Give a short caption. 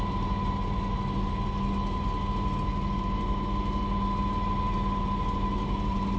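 Turbine engine of a Mosquito single-seat helicopter running steadily: a loud, steady turbine whine that creeps slightly higher in pitch, over a heavy low drone.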